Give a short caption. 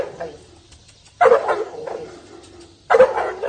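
Large dog on a chain barking loudly at a man in front of it, in short separate barks, some in quick pairs.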